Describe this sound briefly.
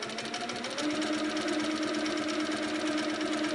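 Handi Quilter Sweet Sixteen sit-down longarm quilting machine starting up.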